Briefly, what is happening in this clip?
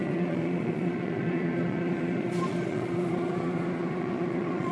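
Automatic tunnel car wash running: a steady machine hum from its motors and pumps over a hiss of water spray.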